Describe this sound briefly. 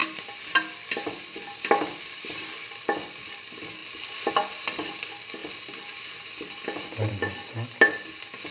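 Chopped onion and garlic sizzling steadily in oil in a metal pan.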